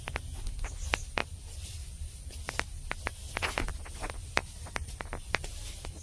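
Irregular light clicks and crackles, a few a second, over a steady low rumble.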